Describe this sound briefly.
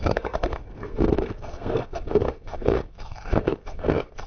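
Loud, rapid crunching of hard white ice being bitten and chewed: a dense run of crisp cracks and crunches.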